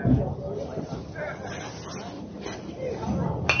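Distant voices chattering around a baseball field, with a single sharp pop near the end as the pitched ball arrives at the plate.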